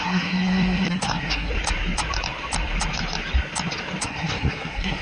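Irregular clicking of a computer mouse and keyboard, about a dozen sharp clicks spread unevenly over a few seconds.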